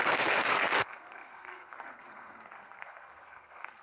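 Audience applauding, cut off abruptly about a second in, leaving only faint room murmur.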